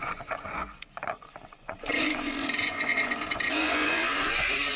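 Yamaha DT 125's single-cylinder two-stroke engine, quiet at first, then revving up loudly about two seconds in and pulling hard, its pitch climbing as the motorcycle accelerates.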